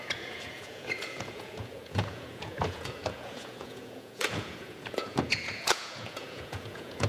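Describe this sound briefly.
Badminton rally in a sports hall.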